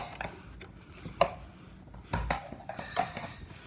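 Scattered knocks and clicks of things being handled and set down on a wooden floor, with a sharper knock about one and a half seconds in and another near the end.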